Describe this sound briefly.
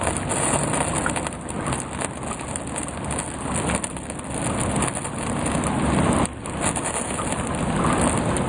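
Steady rain pattering down, with the burning pine-sap candle sizzling as raindrops fall into its melted sap.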